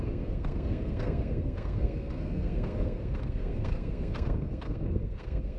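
Horse galloping on turf, hoofbeats thudding in a regular stride rhythm, under a heavy rumble of wind on the microphone.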